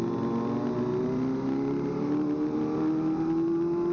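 Kawasaki ZX25R inline-four motorcycle with a racing exhaust, running under steady acceleration with the engine pitch climbing slowly, then dropping briefly near the end before steadying at a lower pitch.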